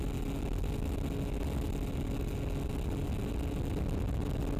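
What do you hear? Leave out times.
Electric motor and propeller of an FPV model aircraft in flight, a steady whine over wind rushing across the onboard microphone.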